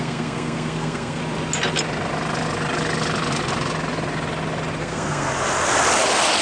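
A heavy truck engine idling with a steady hum that stops about three-quarters of the way through. A rushing hiss then swells and fades.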